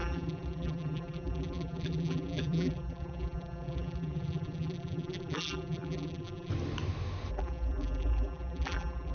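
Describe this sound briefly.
Metal spoon and fork clinking and scraping against a dish while someone eats, in irregular taps with a few quick clusters.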